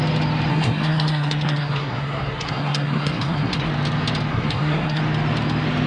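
Steady engine and road drone of a 1982 Chevy C10 pickup driving, heard from inside the cab, with a broad rush of road and wind noise. The drone dips briefly about one and a half seconds in and then picks back up.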